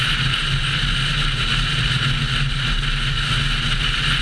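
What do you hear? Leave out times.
A car cruising at a steady speed: an even drone of engine and road noise with wind rush on the camera's microphone, holding level without revving or shifting.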